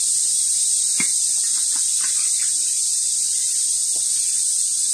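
A steady high-pitched hiss, with a few faint taps and clinks of a ladle against a plastic jar as oil is poured in.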